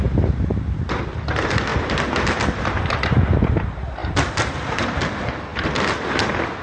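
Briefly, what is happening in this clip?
Aerial fireworks shells bursting in rapid succession: a near-continuous string of sharp bangs and reports.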